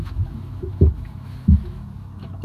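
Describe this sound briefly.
Small waves slapping against a boat's hull.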